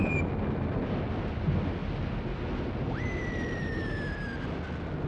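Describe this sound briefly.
Falling aerial bombs whistling, with two falling whistles.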